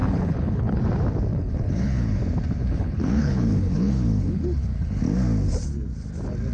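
BMW R 1200 GS Adventure's boxer-twin engine heard from the saddle as the bike slows from speed, the engine note rising and falling several times as it changes down through the gears, with a brief drop in loudness near the end.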